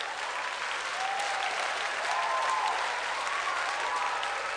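Audience applauding after a joke, the applause swelling slightly about two seconds in.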